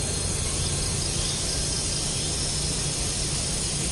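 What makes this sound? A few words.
insects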